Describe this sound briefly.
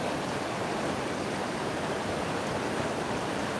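Fast mountain stream rushing over boulders in whitewater: a steady, even rush of water with no breaks.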